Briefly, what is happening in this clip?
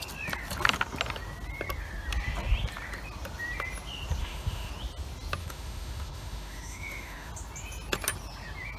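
Hand-tool work on a chainsaw: scattered clicks and knocks of a T-handle socket wrench on the bolts of the anti-vibration handle, with small birds chirping throughout.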